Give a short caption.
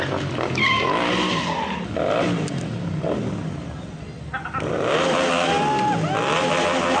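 A stunt motorcycle's engine revving up and down in repeated surges, with tyre squeal, as the bike is held on one wheel during stunts.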